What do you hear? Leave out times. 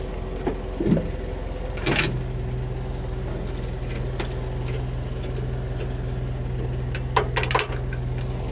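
A flatbed tow truck's engine idling steadily, with the metallic clanks and rattles of tie-down chain hooks and straps being handled on the flatbed deck. The clanks come at irregular moments, several of them sharp.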